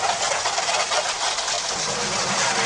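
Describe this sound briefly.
Water spraying hard from a hose into a metal grill-smoker, rinsing out oven cleaner.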